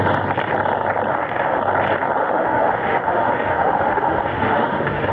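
A large crowd applauding steadily, a dense, even clatter of clapping on an old, narrow-band recording.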